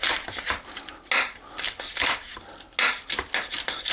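Chef's knife rough-chopping dried ancho chilies on a wooden cutting board: a quick, irregular run of blade strikes knocking on the board, with a brief pause about a second in.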